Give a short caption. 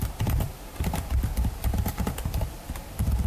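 Computer keyboard typing in quick runs of keystrokes, broken by short pauses.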